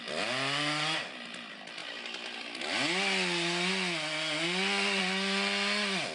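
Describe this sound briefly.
Large Stihl two-stroke chainsaw cutting into a tree trunk at full throttle while the felling notch is cut, the engine dropping back toward idle and revving up again several times between cuts.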